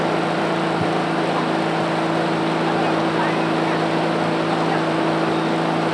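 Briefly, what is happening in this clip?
A steady, unchanging low hum over a constant background hiss.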